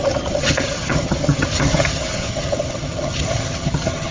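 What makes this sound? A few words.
cat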